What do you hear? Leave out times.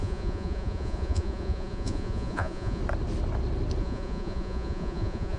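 Caterpillar C13 inline-six diesel of a 2009 NABI 40-foot transit bus running steadily, heard from inside at the rear near the engine. Scattered interior rattles and clicks sit over the drone.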